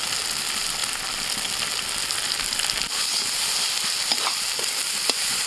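Onions and garlic paste frying in mustard oil in an aluminium kadai, sizzling steadily as chopped green chillies are tipped in and stirred through. A few light clicks of the metal spatula against the pan near the end.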